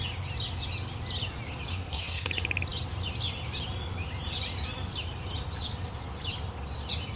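Small birds chirping in quick, short, high notes throughout, with a brief buzzy rattling trill about two and a half seconds in, over a steady low hum of background noise.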